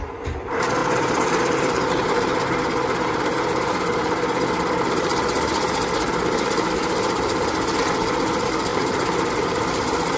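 NewWave NW-1100 banknote counting and sorting machine running, its feed rollers pulling a stack of mixed notes through one by one with a fast, steady whirring flutter. It starts about a second in and holds an even, loud level throughout.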